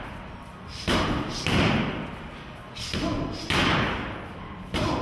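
Boxing gloves smacking a trainer's focus mitts. The hits come in pairs about every two seconds, each with a short echo off the gym walls.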